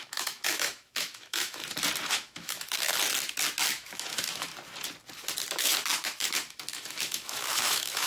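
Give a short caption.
A cut Cricut Infusible Ink transfer sheet being weeded by hand.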